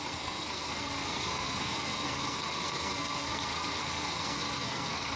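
Marcopolo Paradiso G7 double-decker coach's diesel engine running steadily at low revs.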